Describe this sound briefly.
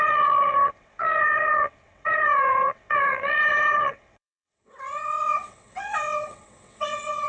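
Silver tabby American Shorthair cat meowing over and over in a high, baby-like voice, crying for its absent owner.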